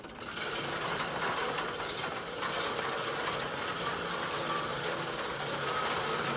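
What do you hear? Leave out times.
Tractor-driven groundnut separator machine running while bunches of groundnut plants are fed in by hand, with the 40 hp tractor's engine running at low speed.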